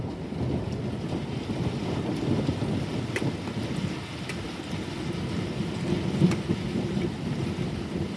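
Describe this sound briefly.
Thunder rumbling over steady rain during a thunderstorm.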